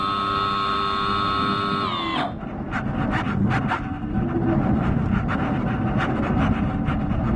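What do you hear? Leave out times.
X6 hexacopter's electric motors and propellers, heard from its onboard camera under a heavy rushing noise with scattered clicks.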